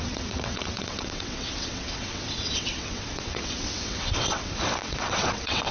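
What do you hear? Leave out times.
Fingernails tapping on seashells and small beach trinkets: soft, quick taps in runs separated by short pauses. Some scratching and handling of the objects later on.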